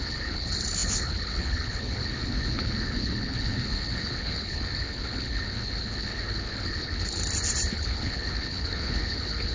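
Night insects, likely crickets, keep up a steady high trill. Two short, louder high hisses come about half a second in and again about seven seconds in.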